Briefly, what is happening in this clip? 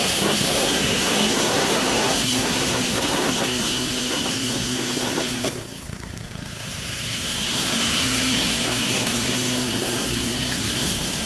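Small electric gear motor of a homemade toy tractor running, a steady whine with gear noise whose pitch dips and rises a little as the load changes.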